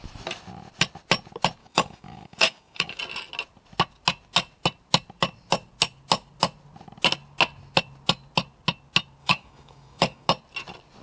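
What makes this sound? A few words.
fastener clips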